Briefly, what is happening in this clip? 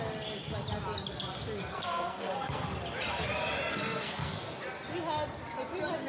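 Players' chatter and calls echoing in a large gym, with a few sharp thuds of a volleyball being hit or bounced.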